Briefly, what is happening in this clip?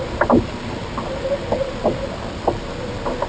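Small plastic toy spincast reel on a kiddie fishing rod being cranked while fighting a fish.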